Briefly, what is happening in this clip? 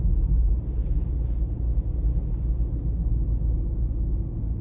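Steady low rumble of a car driving, heard from inside the cabin: engine and tyre noise.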